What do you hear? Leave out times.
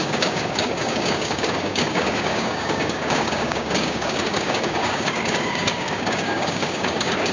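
Heavy rain falling steadily, a dense and even patter of drops on nearby surfaces.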